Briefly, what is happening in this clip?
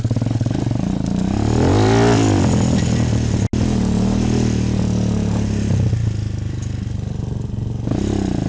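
Bashan 250 quad's engine running under way, revving up and easing off several times.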